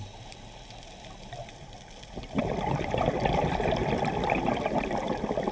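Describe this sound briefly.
Scuba diver breathing through a regulator underwater.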